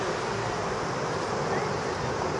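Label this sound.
traffic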